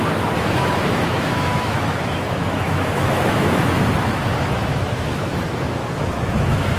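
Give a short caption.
Ocean surf breaking on a sandy beach.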